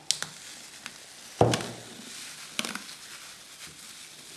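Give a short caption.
Plastic bag crinkling as a plastic-wrapped lid is pressed onto a ceramic pickling crock, with several knocks of the lid against the crock.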